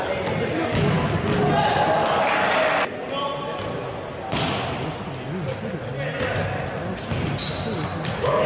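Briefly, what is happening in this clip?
Futsal ball being kicked and bouncing on a wooden sports-hall floor, echoing in the hall, amid voices calling out from players and spectators.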